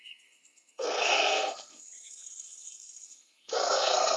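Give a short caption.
Anteater calling.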